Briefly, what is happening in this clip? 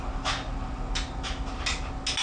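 Irregular metallic clicks and clinks of a socket wrench on engine cylinder-head bolts as they are rechecked for tightness.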